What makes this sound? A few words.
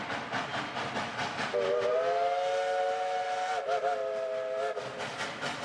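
steam locomotive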